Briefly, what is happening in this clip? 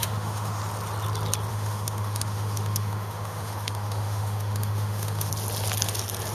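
Dry twigs and brambles rustling and crackling.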